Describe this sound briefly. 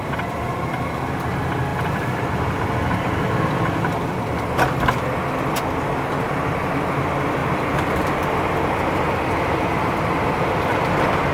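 1981 Chevrolet Camaro Z28's V8 engine heard from inside the cabin while driving, with road noise; the engine note rises and falls a few times with the throttle.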